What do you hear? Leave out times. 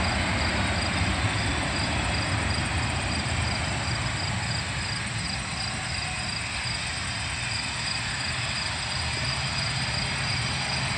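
FedEx Airbus A300 freighter's jet engines during its landing rollout.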